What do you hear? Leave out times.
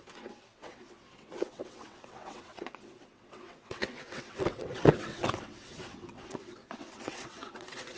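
A cardboard product box being handled and opened by hand.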